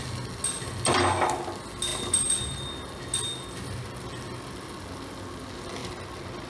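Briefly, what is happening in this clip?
Steel spoon clinking against an aluminium pressure cooker.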